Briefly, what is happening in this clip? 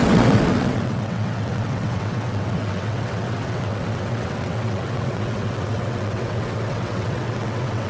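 Harvest machinery running steadily: an engine hum under a loud, even rush of mechanical noise.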